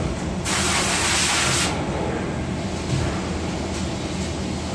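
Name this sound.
factory hum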